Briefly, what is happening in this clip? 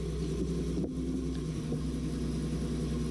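Bandsaw running with no load after a cut, a steady low hum from the motor and the freely spinning blade.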